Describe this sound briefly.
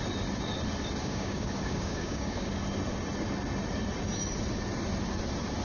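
A long rake of LHB passenger coaches running past at speed: a steady rushing rumble of wheels on rail.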